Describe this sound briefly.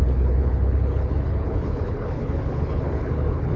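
Scania N94UD double-decker bus's five-cylinder diesel engine and ZF Ecomat automatic gearbox running, heard on board as a steady low drone.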